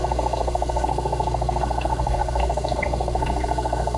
The sound of an air filter in a fish tank. Apologies for the sniffle in the middle.